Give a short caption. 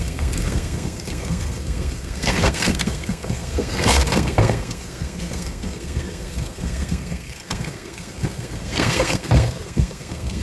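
Bicycle rolling over a grassy dirt track: steady tyre and wind noise.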